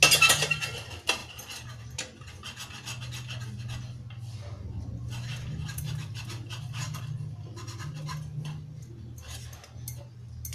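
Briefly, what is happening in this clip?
Mozzarella cheese being grated by hand on a flat stainless steel grater.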